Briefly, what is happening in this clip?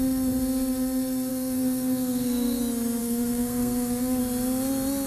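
Multirotor drone's electric motors and propellers humming at a steady pitch from on board, the pitch rising briefly a few times as it manoeuvres, with wind buffeting the microphone in places.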